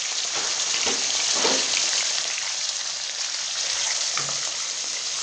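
Raw chicken pieces sizzling in hot oil in a karahi, the start of frying, while a spatula stirs and scrapes them through the oil with a few sharper strokes about a second in.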